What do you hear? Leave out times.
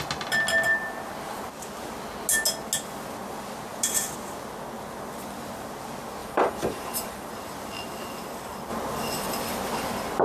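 A few sharp knocks of utensils against a bowl.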